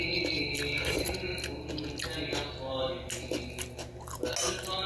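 Close-up chewing and wet mouth sounds of someone eating, with small clicks throughout. Near the end comes a sharp clink of a metal spoon on the plate.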